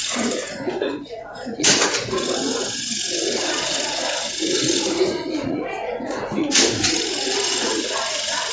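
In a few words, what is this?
speech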